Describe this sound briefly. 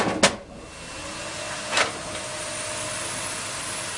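Komatsu PC200-8 excavator's engine running as it crawls down off a self-loader truck, its steel tracks clanking and knocking irregularly on the steel deck and ramps.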